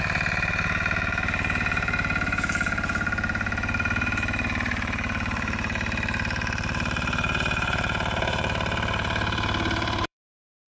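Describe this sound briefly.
Walk-behind motor tiller (patpat) engine running steadily as the tiller works the soil.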